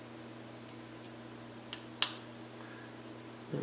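Small plastic parts clicking as an FPV antenna is pushed into a 3D-printed TPU holder: a faint click, then a sharp snap about two seconds in, over a steady low hum.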